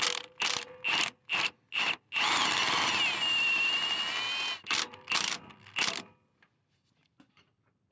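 Impact wrench loosening a 17 mm engine-mount nut or bolt: five short bursts, one long run of about two and a half seconds, then three more short bursts.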